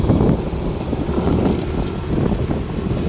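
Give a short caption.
Yamaha scooter's engine running while riding along a road, with wind buffeting the microphone.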